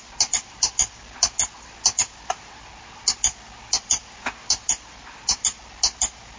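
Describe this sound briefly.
Computer mouse button clicked over and over, each click a quick press-and-release pair.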